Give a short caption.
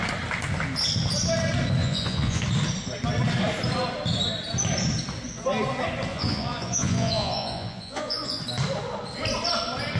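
A basketball being dribbled on a hardwood gym floor, repeated thuds, with sneakers squeaking and voices echoing in the large gym.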